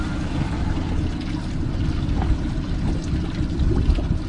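Water lapping and trickling against the hull of a small fishing boat, over a steady low rumble.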